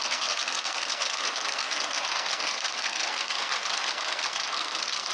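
Diesel pickup truck engine idling with a fast, steady clatter.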